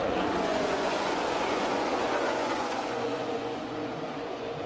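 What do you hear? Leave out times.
A pack of NASCAR Cup stock cars with V8 engines running at full speed past the grandstand.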